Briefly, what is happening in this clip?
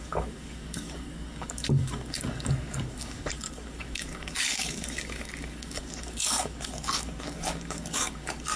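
Biting, crunching and chewing crispy honey-glazed fried chicken.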